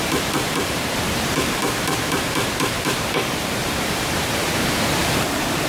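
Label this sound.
hammer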